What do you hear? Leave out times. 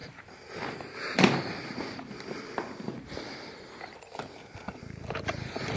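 Footsteps crunching irregularly on loose rock and gravel.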